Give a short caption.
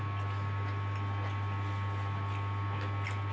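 Close-miked eating by hand: soft scattered chewing and mouth clicks over a steady electrical hum.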